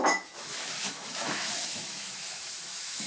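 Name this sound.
paper towel wiping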